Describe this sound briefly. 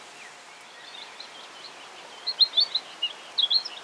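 A small songbird singing.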